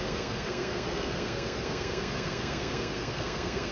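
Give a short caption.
SKP PR 5000 VG marquee-fabric washing machine running: a steady, even rush of noise with a constant hum and a faint high whine.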